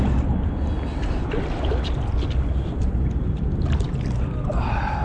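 Steady low rush of river water and wind, with light splashes and handling knocks as a common carp is lowered into the shallows and released.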